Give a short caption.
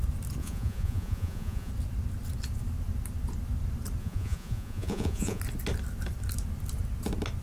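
Clear slime being peeled up and folded by hand, giving soft sticky crackles and pops: a few faint ones.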